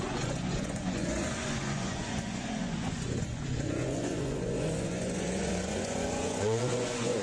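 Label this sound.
motorcycle engine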